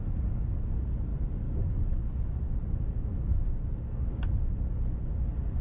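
Steady in-cab drone of a Scania S500 truck cruising on a winter highway, engine and tyre rumble mixed, with a single short click about four seconds in.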